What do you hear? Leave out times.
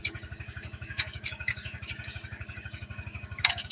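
Sharp metal clicks of a spanner working the tappet adjuster on a power tiller's diesel engine during tappet setting, a few scattered through.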